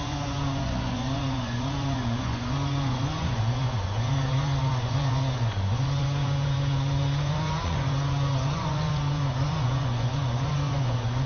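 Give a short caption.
Chainsaw running under load, cutting logs.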